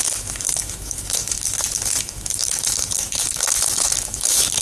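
Clear plastic bag crinkling in a series of irregular crackles as it is handled and opened to slide a power bank out, loudest near the end.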